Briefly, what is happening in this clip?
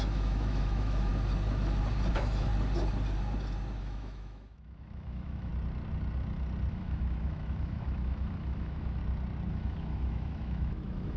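Heavy diesel truck engines running, in three clips joined by short fades.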